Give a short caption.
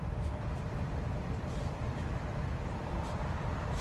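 Idling BNSF GE diesel locomotives (an ES44DC and a C44-9W) give a steady low rumble. Over it come several short hisses of air from the train's air brakes.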